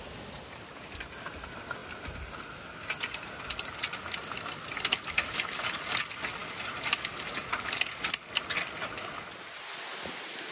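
Hailstorm: a steady hiss of heavy rain and falling hail, with many sharp clicks of hailstones striking hard surfaces from about two and a half seconds in until shortly before the end.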